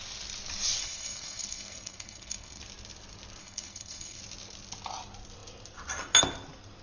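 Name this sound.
dosa batter sizzling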